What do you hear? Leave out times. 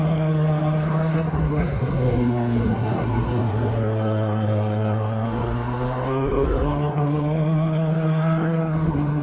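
Racing kart engine heard onboard at full throttle, its pitch climbing steadily on the straights and dropping as the kart slows into the corners, several times over.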